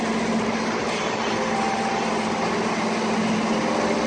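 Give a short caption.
Engine-driven welding generator running steadily with a constant drone.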